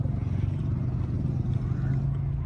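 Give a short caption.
A steady low motor drone runs unbroken, with no clear rise or fall.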